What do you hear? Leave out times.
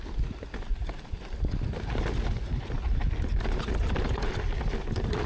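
ProPain Ekano 2 CF mountain bike ridden down a rocky trail: tyres and frame clattering and knocking over rocks and slabs, with a heavy low rumble that swells and eases in waves.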